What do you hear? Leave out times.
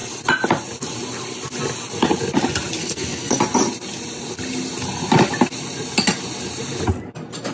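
Kitchen tap running into a stainless steel sink while dishes, cutlery and a frying pan are washed by hand, with frequent sharp clinks and knocks of crockery and metal.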